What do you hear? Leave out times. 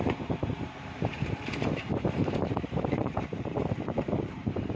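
Plastic air-column packaging and a cardboard box being handled, crinkling and rustling irregularly, over a steady rush of air on the microphone.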